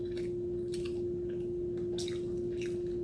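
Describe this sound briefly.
A person chewing a mouthful of hamburger.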